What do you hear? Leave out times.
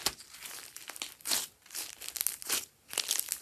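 Hands squishing, stretching and folding a large batch of glossy slime: sticky crackling and popping clicks in clusters.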